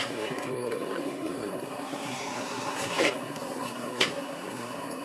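Steady mechanical hum with several fixed tones in it, and a few short clicks, the clearest about three and four seconds in.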